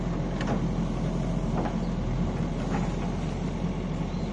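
JCB backhoe loader's diesel engine running steadily as it works its hydraulics, lifting and swinging a bucket of wheat over to the trolley, with a few faint clicks about a second apart.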